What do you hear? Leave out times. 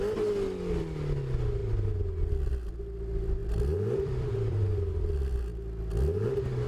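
Mitsubishi Lancer Evo VII's turbocharged 2.0-litre 4G63 inline-four heard at the exhaust tip through a Kakimoto Kai Regu06 & R muffler.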